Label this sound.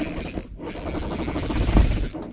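handling noise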